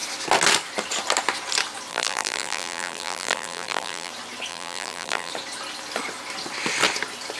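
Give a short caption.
Handling noise: scattered sharp clicks and taps as wires and crimp connectors are worked against the plastic lid of a tackle box, with quiet rustling between.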